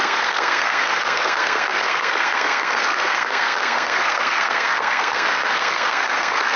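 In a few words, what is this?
applause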